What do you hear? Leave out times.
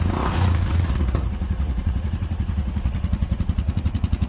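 Yamaha XT660Z Ténéré's single-cylinder four-stroke engine running through a Scorpion carbon slip-on silencer with its noise damper (dB killer) fitted.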